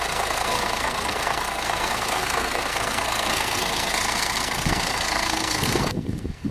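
Coach bus's diesel engine idling, a steady running hum. About six seconds in it cuts off abruptly and gives way to a few low thumps.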